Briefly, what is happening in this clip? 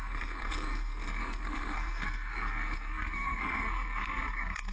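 Steady wind buffeting and riding noise from a bicycle in motion, picked up through a handlebar-mounted GoPro HD camera's housing, with a few brief knocks from bumps.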